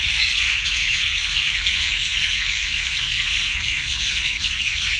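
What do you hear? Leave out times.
Many birds chirping and twittering together in a steady, dense chorus, with a low rumble underneath.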